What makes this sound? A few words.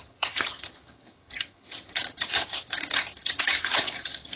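booster pack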